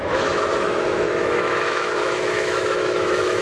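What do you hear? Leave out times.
Milwaukee Road 261, a 4-8-4 steam locomotive, approaching with its whistle sounding a chord of several notes in long blasts.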